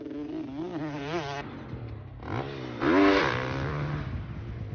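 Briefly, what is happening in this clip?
Honda CRF450RW four-stroke single-cylinder motocross bike on the track, its engine revving up and falling away again and again as the throttle is opened and shut, swelling loudest as the bike passes close.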